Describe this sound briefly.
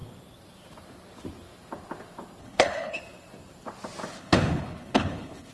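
Plastic interior trim panels in an SUV's cargo area being handled and pulled free of their clips: irregular sharp clicks, snaps and knocks with short pauses between them.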